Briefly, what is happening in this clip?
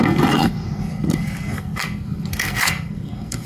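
Rusted metal parts of an old handmade airgun clicking and knocking as it is handled and its cocking lever is worked.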